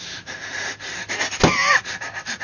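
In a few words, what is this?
mallet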